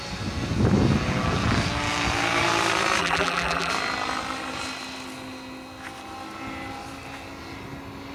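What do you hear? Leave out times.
Henseleit TDR electric radio-controlled helicopter in flight: its Kontronik electric motor and 710 mm carbon rotor blades whine, the pitch gliding up and down as it passes back and forth.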